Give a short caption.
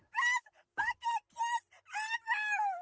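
A woman squealing with excitement in high-pitched short cries.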